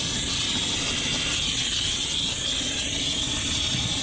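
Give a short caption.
High-pressure water spraying steadily from a car-wash wand onto a car's engine bay: a constant, even hiss.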